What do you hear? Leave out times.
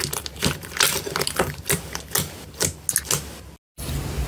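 Hands squeezing slime in a glass bowl: a quieter run of wet clicks and pops first.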